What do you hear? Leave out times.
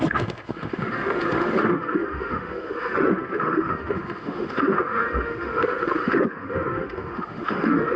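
Water splashing and gurgling around a waterproof action camera as a swimmer swims freestyle, the camera dipping in and out of the sea.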